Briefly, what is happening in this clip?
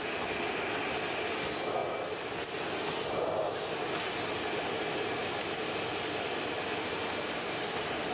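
Automatic shopper bag making machine running.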